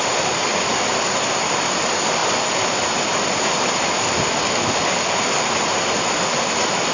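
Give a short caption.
Heavy tropical rain pouring steadily onto leaves and ground, an even rushing hiss.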